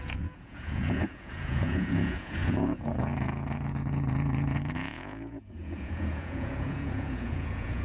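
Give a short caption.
Can-Am Renegade 800 ATV's V-twin engine, fitted with a full Muzzy exhaust, revving up and easing off over and over as the quad churns through deep water.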